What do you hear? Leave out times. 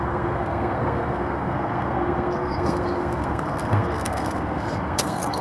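A hen foraging on gravel and dry leaves.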